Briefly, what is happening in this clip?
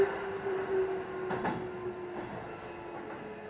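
Sanyo Electric Railway commuter train running, heard from inside the front car.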